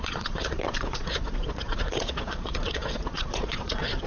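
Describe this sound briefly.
Close-miked eating sounds: biting, crunching and chewing food, with many short, irregular clicks and wet mouth noises.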